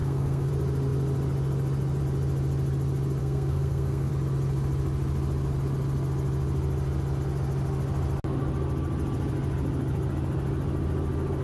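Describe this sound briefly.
Robinson R44 helicopter heard from inside the cabin: the loud, steady drone of its six-cylinder piston engine and rotor, with a deep hum beneath.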